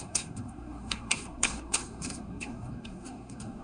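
A deck of large oracle cards being shuffled by hand: a run of soft, irregular clicks and slaps as the cards are pushed through one another, thinning out near the end.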